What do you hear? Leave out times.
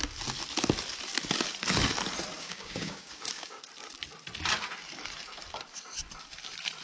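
Plastic wrapping being crinkled and torn off a new fuel cell unpacked from its shipping box, a steady run of irregular crackles and rustles.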